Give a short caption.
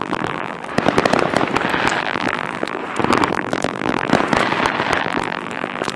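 Fireworks going off in a continuous barrage: many crackling and popping bursts overlapping, with no break.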